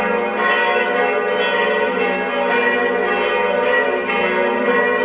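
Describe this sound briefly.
Church bells ringing continuously, several bells sounding together in an unbroken wash of overlapping tones.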